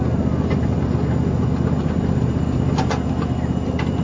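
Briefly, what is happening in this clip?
A ride-on miniature train running along its track: a steady low rumble with several low steady tones, and scattered sharp clicks.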